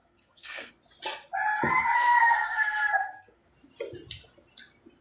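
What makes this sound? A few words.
rooster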